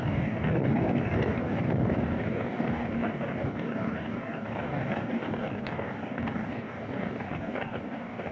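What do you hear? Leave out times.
Electric unicycle's tyre rolling over a snow-covered sidewalk.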